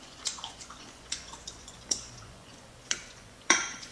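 Close-miked mouth chewing soft, chewy Korean fish cake in spicy tteokbokki sauce: a few faint, sharp wet clicks and smacks, with a louder one near the end.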